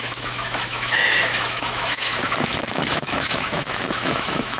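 German Shepherd mouthing and nuzzling a Chihuahua puppy on a fabric loveseat: soft scuffling with a run of quick clicks and smacks, growing busier after a couple of seconds, and one short breathy sound about a second in.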